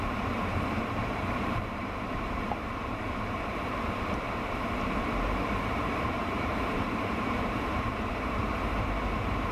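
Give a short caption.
Car driving slowly, heard from inside the cabin through a dashcam: low, steady road and engine rumble with a constant hum over it.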